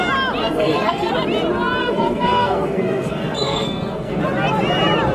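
Overlapping shouts and calls from young players and sideline spectators during a children's football match, many of them high-pitched voices. A brief high steady tone sounds about three seconds in.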